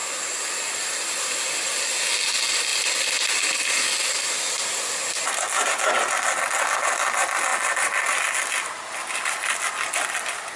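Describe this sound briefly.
A sandwich toasting in a small square pan on a gas burner.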